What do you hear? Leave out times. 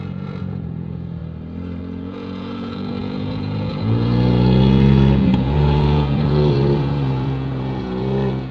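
Honda Supra motorcycle engine, a small single-cylinder four-stroke, powering a homemade minivan-bodied car and revving as it drives over dirt.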